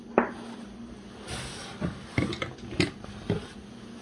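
Small glass nail-polish bottles clicking and knocking against each other and the table as they are handled and taken out of a cardboard box, with a brief rustle partway through.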